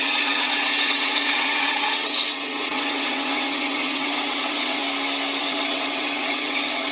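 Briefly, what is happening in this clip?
Band saw running with a steady hum, its blade cutting lengthwise through a wooden board along a marked curve.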